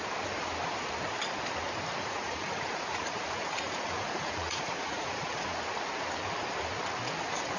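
Steady rush of flowing water, with four sharp clicks of a tent pole being handled and taken apart. The loudest clicks come right at the start and about four and a half seconds in.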